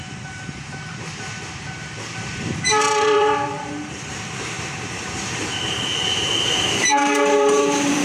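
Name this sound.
train horn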